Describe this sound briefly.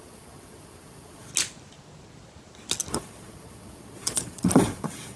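Plastic gel pens clicking and knocking against each other in hand.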